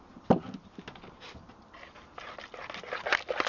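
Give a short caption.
Cookware and utensils being handled.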